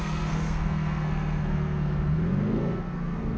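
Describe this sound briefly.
Holden Commodore / Pontiac G8 engine heard from inside the cabin, revving up and falling back again and again as the car accelerates and lets off.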